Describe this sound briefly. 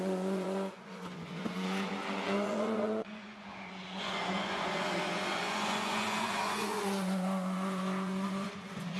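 Renault Clio RS N3 rally car's four-cylinder engine driven hard, its revs rising and falling with gear changes and lifts through bends. There are several passes cut together.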